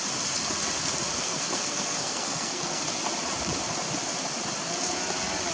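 Steady outdoor background noise with no clear single source, and a faint wavering pitched sound near the end.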